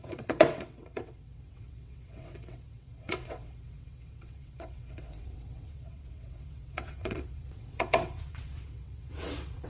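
Scattered footsteps, knocks and clicks of a person moving about a small room and handling things, with a brief rustle near the end.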